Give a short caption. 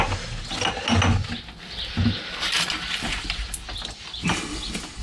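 Irregular knocks, clunks and rubbing as a car driveshaft and its rubber CV boot are handled and worked by gloved hands on a wooden workbench, with a few louder thumps.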